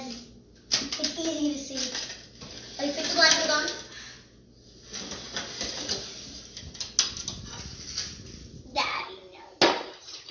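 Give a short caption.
Children's voices and laughter.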